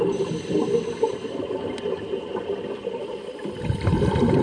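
Scuba air bubbles gurgling underwater, weaker through the middle and swelling again near the end, with a faint click about halfway.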